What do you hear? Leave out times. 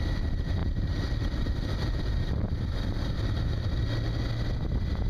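Triumph Tiger 800's three-cylinder engine running steadily while the motorcycle is ridden, picked up by a handlebar-mounted camera, with a heavy rumble of wind on the microphone.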